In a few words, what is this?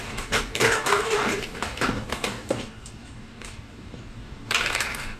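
LEGO bricks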